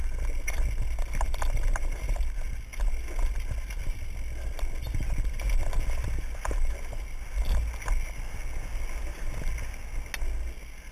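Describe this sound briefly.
Mountain bike riding fast down a rocky dirt trail, heard from a helmet-mounted camera. Wind rumbles on the microphone, and the bike makes scattered clatters and knocks as it goes over the rough ground.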